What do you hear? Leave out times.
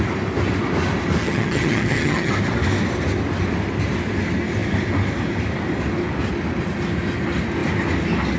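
Freight train of tank cars and covered hoppers rolling steadily past at close range, the wheels clacking over the rail joints.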